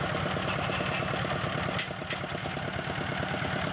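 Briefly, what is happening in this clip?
Small diesel engine of a water-well drilling rig running steadily while drilling.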